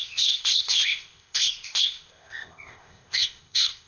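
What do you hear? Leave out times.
Javan myna singing at close range: fast runs of varied chattering and whistled notes, in phrases broken by short pauses.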